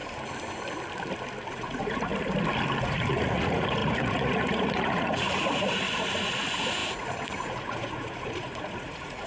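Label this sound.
scuba bubbles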